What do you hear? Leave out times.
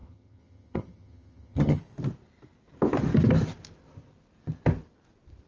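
A run of uneven knocks, thumps and rustles from handling the filming phone while walking.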